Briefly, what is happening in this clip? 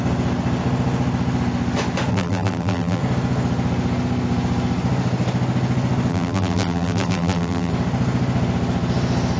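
Craftsman riding lawn tractor's engine running steadily while the tractor is driven along.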